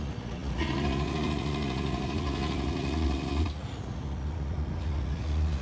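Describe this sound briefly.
Cabover dump truck's Detroit Diesel 12.7-litre engine under way, its note climbing and dropping as it works through the gears.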